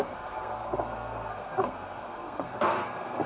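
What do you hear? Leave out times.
Steady running noise of a vehicle.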